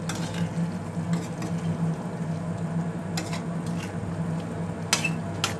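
Chili-tomato squid sambal sizzling gently in a stainless steel frying pan while a spoon stirs it, with a few sharp clicks of the spoon against the pan, the loudest two just past four and a half seconds in. A steady low hum runs underneath.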